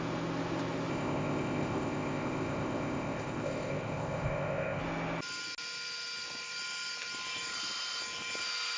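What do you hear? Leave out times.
TIG welding of thin-wall 304 stainless tube turning on a welding positioner: a steady whine with the hiss of the arc.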